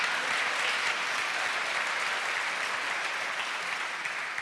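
Studio audience applauding, a dense steady clapping that slowly dies down near the end.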